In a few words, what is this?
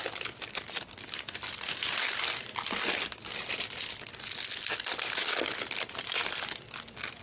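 card pack wrappers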